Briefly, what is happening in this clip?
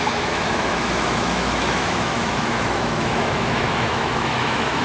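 Twin-engine jet airliner landing on a wet runway.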